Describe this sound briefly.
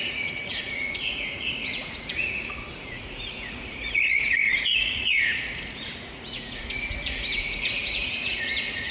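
Birds chirping and singing.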